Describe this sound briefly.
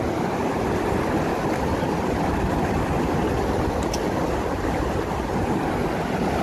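River rapids rushing over and around rocks: a steady rush of white water.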